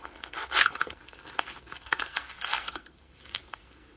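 Small box and clear plastic bag packaging being handled and opened: crinkling, tearing rustles in short bursts, loudest about a second in and again near three seconds, with a sharp click near the end.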